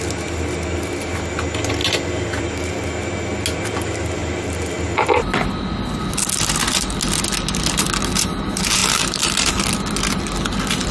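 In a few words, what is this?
paper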